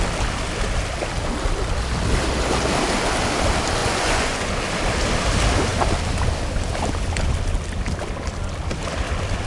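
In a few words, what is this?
waves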